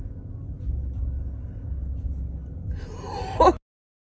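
Low, steady rumble of a vehicle heard from inside the cab. About three seconds in comes a short, loud cry whose pitch rises sharply, and it cuts off abruptly into dead silence.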